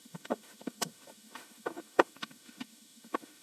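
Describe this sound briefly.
Three-jaw lathe chuck being worked with its chuck key, turning the scroll to move the jaws. A dozen or so irregular sharp metal clicks and knocks.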